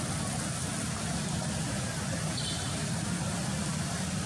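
Steady low rumble of outdoor background noise, with a brief high chirp about two seconds in.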